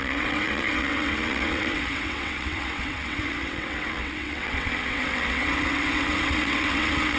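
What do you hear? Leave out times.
Honda TRX400EX quad's single-cylinder four-stroke engine running under throttle on a trail ride, its pitch rising and falling as the rider works the throttle.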